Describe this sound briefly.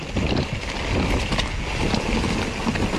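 Gusty wind buffeting the camera microphone as a low rumble, with irregular knocks and rustles over it.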